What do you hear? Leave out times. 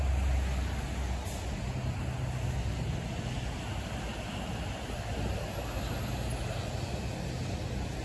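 Highway traffic passing on a wet road.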